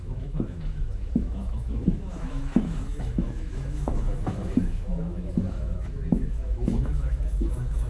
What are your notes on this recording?
soundmap nrw - social ambiences and topographic field recordings